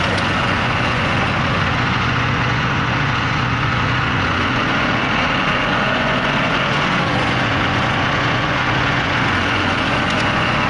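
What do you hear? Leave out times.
Old Case IH loader tractor's engine running steadily while its front bucket works into brush.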